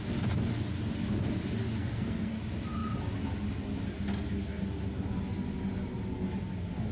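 Bus engine running with a steady low drone, heard from inside the bus as it moves, with a knock about half a second in and a smaller one about one and a half seconds in.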